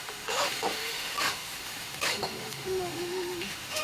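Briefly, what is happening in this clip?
A metal spatula stirring and scraping beef cubes in a metal wok, with sharp clanks against the pan at irregular intervals over a steady sizzle of frying.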